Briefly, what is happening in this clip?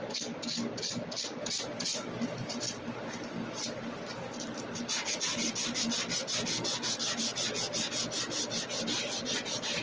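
Sandpaper rubbed by hand, back and forth, over the metal spade terminals of a voltage regulator rectifier to clean them.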